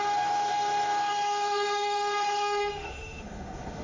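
Vande Bharat Express trainset sounding one long, steady horn blast that cuts off about three seconds in, followed by the rumble of its wheels on the rails as it passes close by.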